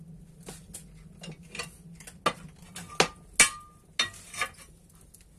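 Metallic clinks and knocks of a brick stove's cast-iron firebox door being opened and a steel poker striking the door and firebox, over the crackle of burning wood. The loudest clinks come a little past halfway and ring briefly, with a steady low hum underneath.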